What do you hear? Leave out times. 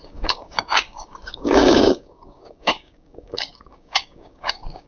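A person chewing a mouthful of milk-soaked Fruity Pebbles crisp rice cereal close to the microphone, with many quick, crisp crunches.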